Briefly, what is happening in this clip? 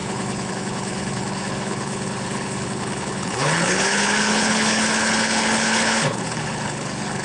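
Small electric motors running: a 14-volt cordless drill motor spinning a Buhler printer motor as a generator.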